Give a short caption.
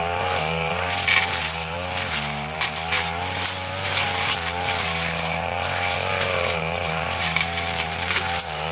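Petrol brush cutter running at working speed while clearing undergrowth. Its engine pitch rises and falls again and again as it cuts into the growth.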